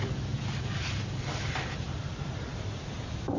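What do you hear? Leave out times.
A damp shop towel wiping water over a hardwood butcher-block cutting board to raise the grain, soft rubbing strokes.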